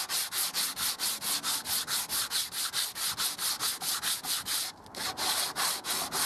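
120-grit sandpaper on a sanding block rubbed quickly back and forth by hand over cured two-part filler in a wooden threshold, about four strokes a second, with a brief pause about four and a half seconds in. This is the rubbing down of the hardened filler flush with the wood.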